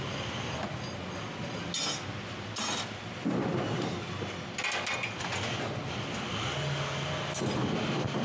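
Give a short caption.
Pieces of scrap metal thrown out of a ute tray, clanging and clattering onto a concrete floor, about six separate crashes.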